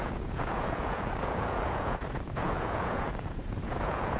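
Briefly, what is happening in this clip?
Wind rushing over the microphone of a camera mounted on a radio-controlled plane in flight.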